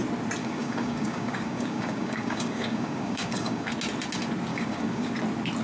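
Close-miked eating sounds: chewing, with sharp clicks of a metal spoon scooping coleslaw from a plastic cup, coming thickest between about three and four seconds in.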